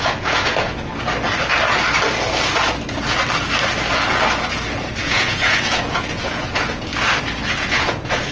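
Latex twisting balloon being pinch-twisted and handled by hand: an irregular run of short squeaky rubs and scrunches as the rubber twists against itself and the fingers.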